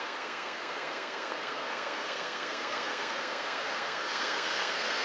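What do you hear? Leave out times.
Ocean surf breaking and washing.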